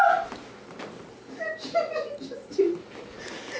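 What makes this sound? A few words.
laughter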